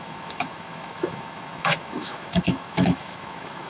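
A few faint clicks of a computer keyboard and mouse, about seven in all, some in quick pairs.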